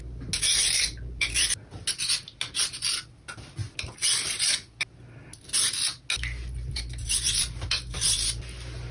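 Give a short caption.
A wet sharpening stone is rubbed in quick back-and-forth strokes along the steel blade of a dull kitchen knife, making a run of short scraping rasps with brief pauses between them.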